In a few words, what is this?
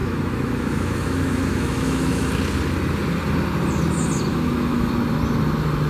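finch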